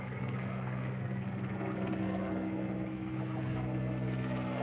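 Helicopter flying overhead: a steady rotor and engine drone with a low, even hum.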